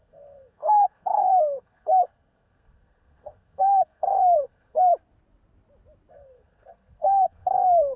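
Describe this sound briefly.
Spotted dove cooing.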